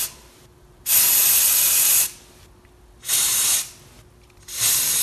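Aerosol can of coyote tan spray paint sprayed onto the water in a bucket in four bursts, the longest just over a second, laying a film of paint on the surface for hydrodipping.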